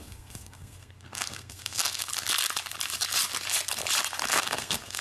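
Foil wrapper of a trading-card pack crinkling and tearing as it is ripped open and handled, starting about a second in and running dense and crackly until just before the end.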